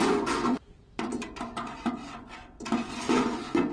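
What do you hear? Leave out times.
Hands working with hard objects: irregular rubbing and scraping with short sharp knocks and clatters.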